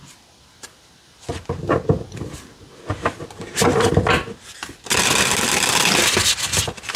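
A deck of tarot cards being picked up and split with a few soft clicks, then shuffled by hand: about a second of cards rapidly rattling together just after the middle, the loudest part, then quieter handling.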